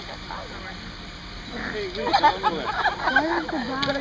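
Bystanders' voices talking and chattering, faint at first and louder from about halfway through.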